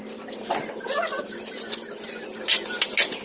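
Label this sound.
trowel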